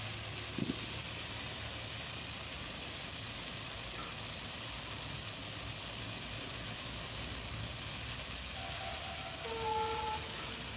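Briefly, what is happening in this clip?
Hand-held Neon Morning Glory firework stick burning with a steady hiss and sizzle as it throws sparks.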